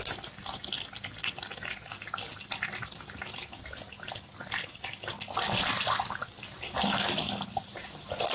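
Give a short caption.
Sweet pua batter deep-frying in hot oil: a faint, steady sizzling crackle with scattered small pops.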